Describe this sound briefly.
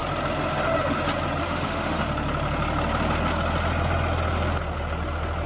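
Deutz-Fahr farm tractor diesel engines running steadily.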